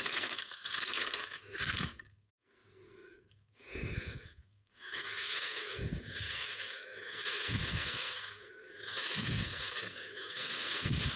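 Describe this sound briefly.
Thin plastic food bags rustling and crinkling as a hand rummages through them, in irregular bursts with a few short dull bumps among them.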